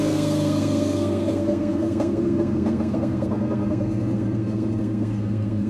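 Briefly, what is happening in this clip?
Ford 300 (4.9 L) inline-six in a 1986 F-250, still cold, heard from inside the cab as the truck pulls away.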